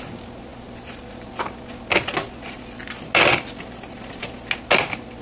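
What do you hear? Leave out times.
Clear plastic food storage boxes and their lids being handled, snapped shut and set down, with crinkling of thin plastic packaging such as a strawberry punnet: many irregular clicks, knocks and rustles.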